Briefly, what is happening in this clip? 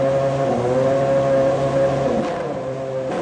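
Ferrari Formula One car's engine running at idle with a steady drone.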